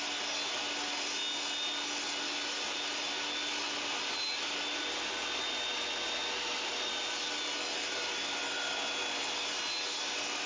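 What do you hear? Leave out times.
Shop vacuum switched on, running with a steady drone.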